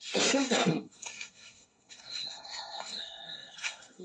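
A person coughs twice in quick succession, then a rooster crows in one long call through the second half.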